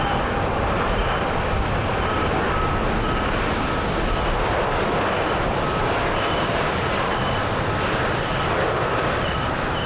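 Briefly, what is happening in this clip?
Boeing 787-8 Dreamliner's Rolls-Royce Trent 1000 jet engines at takeoff power as it rolls, lifts off and climbs away.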